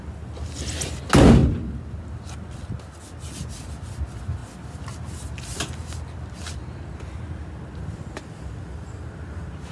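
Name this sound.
truck door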